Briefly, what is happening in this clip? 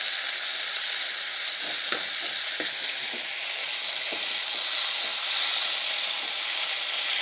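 Chicken pieces sizzling in hot oil in a stainless steel pan, the sizzle easing a little as they cook. A metal spoon stirring them gives occasional scrapes and knocks against the pan.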